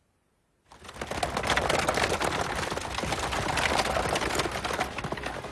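Horse-drawn carriage on the move, its wheels and the horses' hooves making a dense, steady clatter that starts after about a second of quiet.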